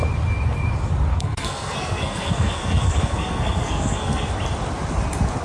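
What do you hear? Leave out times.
Outdoor ambience: wind rumble and handling noise on a phone microphone.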